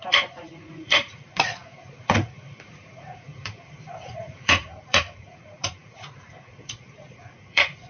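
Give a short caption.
Meat cleaver striking lotus-root chunks on a thick wooden chopping block.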